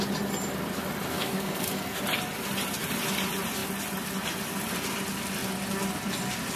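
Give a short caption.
John Deere 2038R compact tractor's three-cylinder diesel running steadily under load while its Frontier RC2072 rotary cutter mows grass, with a scatter of small ticks from cut material.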